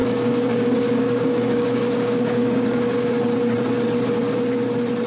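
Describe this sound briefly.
A steady hum with one held tone over a hiss, fading slowly away.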